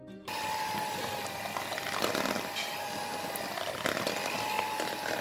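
Electric hand mixer switched on about half a second in, running with a steady motor whine as its beaters whip butter in a stainless steel bowl. A few sharp knocks of the beaters against the bowl.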